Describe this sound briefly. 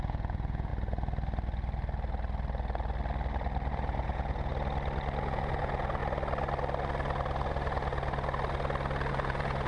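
Light helicopter flying in to land and touching down.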